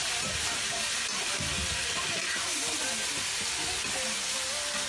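Food sizzling as it fries in a metal pan over a wood fire, stirred with a metal spatula that clicks against the pan a few times.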